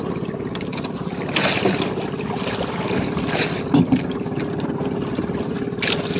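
Small outrigger fishing boat's engine running steadily at low speed, with water washing against the hull and a single sharp knock about four seconds in.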